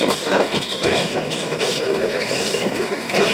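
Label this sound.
R/C monster truck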